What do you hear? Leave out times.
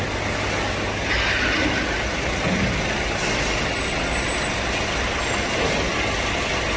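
Roller brake tester's motor-driven rollers turning a small truck's wheels, a loud steady rumble with a low hum.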